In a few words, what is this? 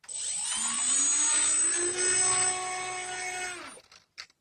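electric motor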